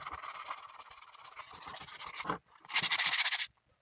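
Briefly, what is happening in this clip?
Hand sanding of a wooden ashtray with sandpaper: a scratchy rubbing that comes in several stretches, each starting and stopping abruptly.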